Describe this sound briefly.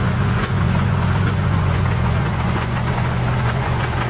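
Vintage Bristol 25 crawler dozer's engine running steadily as the dozer works.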